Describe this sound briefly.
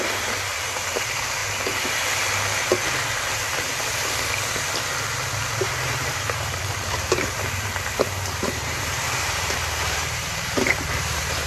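Pounded kroeung spice paste and rice-field crabs sizzling as they stir-fry in a wok, with a metal spatula scraping and clicking against the pan throughout.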